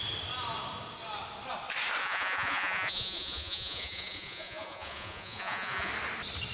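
Basketball game sounds in a large gym hall: a ball bouncing on the court, many short high-pitched squeaks from sneakers, and players' voices.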